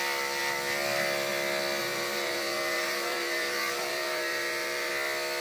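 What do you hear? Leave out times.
Electric pet grooming clippers running steadily, a constant motor hum as they shave a dog's coat.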